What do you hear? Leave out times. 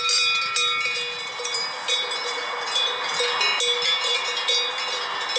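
Many bells on a flock of sheep clanking continuously: a dense, irregular jangle of metal strikes over several overlapping ringing tones.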